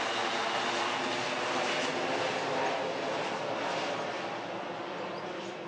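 Loud jet noise from the four turbofan engines of a Boeing C-17 Globemaster III passing low overhead, fading slowly over the last few seconds.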